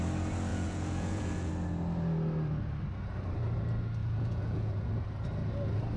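Engine of an off-road safari vehicle running as it drives along a dirt track. Its note rises for about two seconds, then drops back about two and a half seconds in and holds steady and lower.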